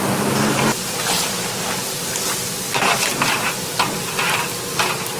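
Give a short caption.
Hot oil sizzling and crackling around small doughnut balls as they deep-fry, with a wire skimmer scraping and knocking.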